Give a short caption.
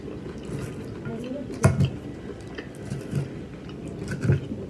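Close-up chewing and crunching of crispy chicken salad, with scattered sharp crunches.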